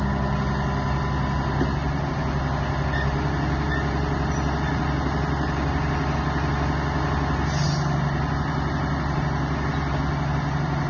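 Caterpillar 140H motor grader's diesel engine running steadily while its hydraulics move the blade, with a brief hiss about seven seconds in.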